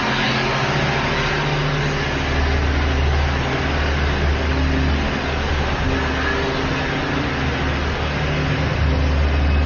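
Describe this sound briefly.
Downtown street ambience: a steady low hum of vehicle engines that swells and fades, with people's voices now and then.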